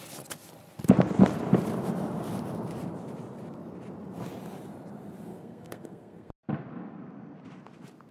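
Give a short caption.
Fireworks shells bursting.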